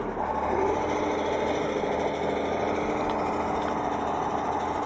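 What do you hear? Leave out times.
Tractor diesel engines running hard: a T-150 stuck in soft ground with its wheels slipping.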